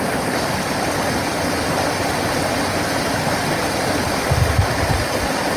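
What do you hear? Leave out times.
Small backyard waterfall splashing steadily down a rock cascade into a pond, a continuous rushing of water.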